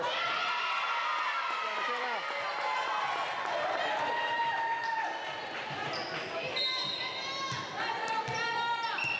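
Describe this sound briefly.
Volleyball being hit and bouncing on a hardwood gym floor, mixed with players' shouted calls and spectators' chatter echoing in a large gym.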